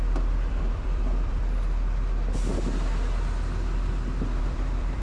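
Street traffic: a steady low rumble of passing vehicles, with a short hiss about two and a half seconds in.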